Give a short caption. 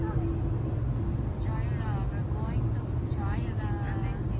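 Steady low road and engine rumble inside a car's cabin at highway speed, with voices talking now and then over it.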